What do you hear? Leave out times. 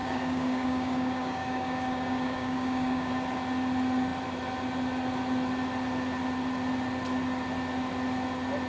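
Steady machinery hum from a ship's deck machinery: a low drone with several fixed higher tones over an even noise, with no chain rattle or clanking.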